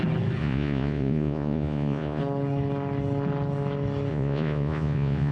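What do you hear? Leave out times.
Pitts S-2S aerobatic biplane's six-cylinder Lycoming engine and propeller droning as it flies aerobatics overhead. Its pitch shifts as the plane manoeuvres and climbs away.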